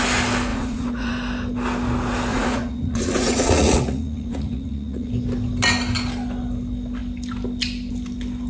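Instant ramen noodles being slurped off a fork, loudest about three and a half seconds in, then quieter chewing with a couple of sharp clicks of a metal fork against the pot. A steady low hum runs underneath.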